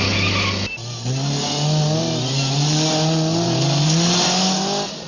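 Mini Cooper engines revving hard and accelerating up through the gears, the pitch climbing and dropping back several times with each shift. A steadier engine drone at the start cuts off abruptly about a second in.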